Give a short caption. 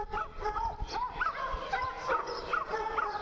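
Several dogs yipping and barking at play, with many short, high calls coming quickly and overlapping without a pause.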